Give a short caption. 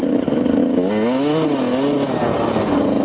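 Yamaha YZ125's single-cylinder two-stroke engine revving up and down again and again as the throttle is worked.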